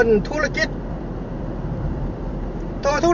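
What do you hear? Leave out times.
Steady low road and engine noise inside a moving car's cabin, heard under a man's speech and alone in the gaps between his phrases.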